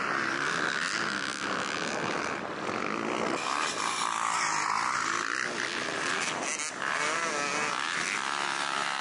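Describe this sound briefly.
A Yamaha YZ250F's four-stroke single-cylinder motocross engine revving hard and backing off again and again while the bike is ridden on the track. Its pitch climbs and drops with each throttle opening and gear change.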